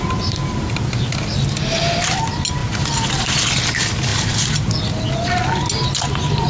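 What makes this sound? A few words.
animal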